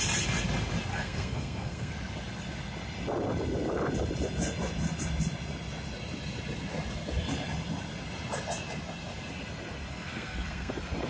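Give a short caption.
Freight wagons of a mixed freight train rolling past close by: a continuous rumble of steel wheels on the rails, clattering over rail joints with scattered sharp metallic clicks.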